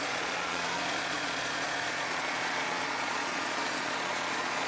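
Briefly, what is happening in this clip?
Yamaha Grizzly 450 ATV's single-cylinder four-stroke engine running under way.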